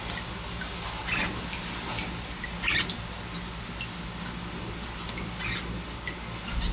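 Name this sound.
budgerigar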